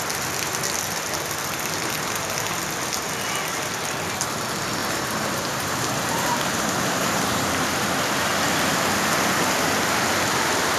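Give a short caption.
Heavy rain pouring down on a flooded street.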